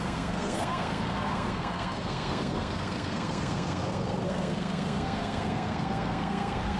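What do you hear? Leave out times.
Indoor go-karts running around the track, heard from the driver's seat: a steady motor hum with a thin whine that rises and falls in pitch as the kart speeds up and slows through the corners, over tyre and air noise.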